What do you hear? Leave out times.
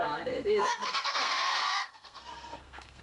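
Nigerian Dwarf doe in labour crying out again and again, with wavering, drawn-out bleats as she strains through contractions. Harsh noisy bursts come between the calls.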